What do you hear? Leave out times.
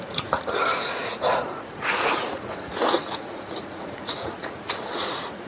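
Close-up eating sounds: a man chewing mouthfuls of rice and smoked pork eaten by hand, with irregular wet clicks and short noisy bursts.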